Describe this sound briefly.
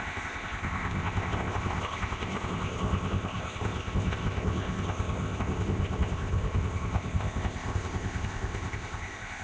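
Komatsu D20P bulldozer's diesel engine running steadily.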